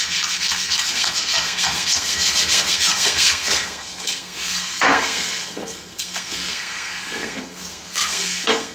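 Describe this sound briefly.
Push broom with a wooden handle sweeping grit across a tiled floor.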